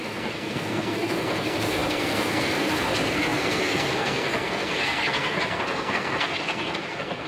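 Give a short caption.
Bulleid Light Pacific steam locomotive 34072 '257 Squadron' working a passenger train past, its three-cylinder exhaust growing steadily louder as it approaches.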